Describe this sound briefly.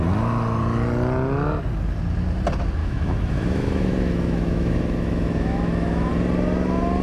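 Sport motorcycle engine pulling away and accelerating.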